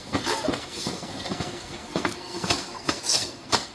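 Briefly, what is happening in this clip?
An HST train with Class 43 power cars, heard through an open coach window as it rolls over pointwork and rail joints: a dense run of wheel clicks and clatter, with a steady droning tone that comes and goes.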